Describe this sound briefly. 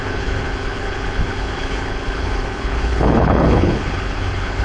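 Steady background machine hum with a low rumble, like an engine or motor running.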